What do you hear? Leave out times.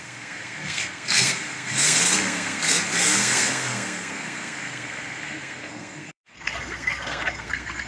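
Chevrolet 327 Turbo-Fire small-block V8, newly got running, revved by hand at the carburetor.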